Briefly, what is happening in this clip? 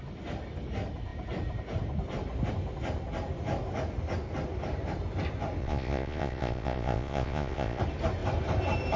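Billy Jones Wildcat Railroad No. 2, an 18-inch gauge live steam locomotive, running toward and past at close range, with a steady beat of exhaust chuffs and wheel clicks over a low rumble, growing louder as it nears.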